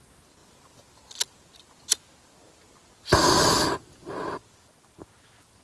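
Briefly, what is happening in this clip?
A hand lighter struck several times at a canister backpacking stove on an isobutane-propane fuel canister, with sharp clicks.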